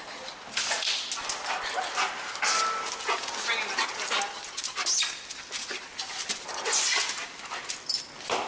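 A search dog nosing through cardboard boxes and tyre racks: a string of short knocks, bumps and rustles as it pushes into the boxes, with a brief whine a little over two seconds in and a sharp knock near the end.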